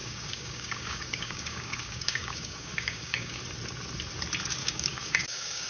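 Stainless pot of water at a rolling boil with thick bánh canh noodles being stirred with wooden chopsticks: steady bubbling with scattered small pops and clicks. The sound changes abruptly about five and a half seconds in.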